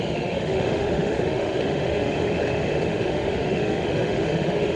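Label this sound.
kart engine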